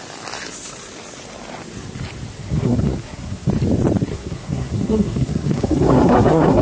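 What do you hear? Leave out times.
Military jet aircraft rumbling over a training range, swelling and fading.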